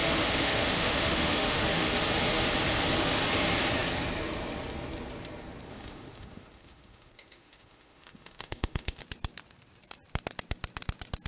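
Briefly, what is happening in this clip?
Air blower forcing air into a wood-fired forge.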